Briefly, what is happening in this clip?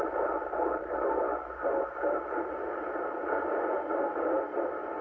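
FM radio receiver audio: a steady band-limited hiss of static coming through while the 27 MHz (11-metre) German duplex repeater's output is being received on 27.405 MHz with no one talking.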